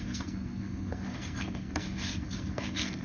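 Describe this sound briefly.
Handling noise.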